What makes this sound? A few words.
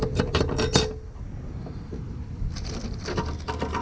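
bolts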